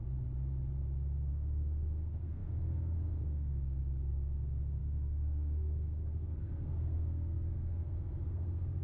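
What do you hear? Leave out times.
Diesel engine of a loaded Western Star dump truck running under way, heard from inside the cab.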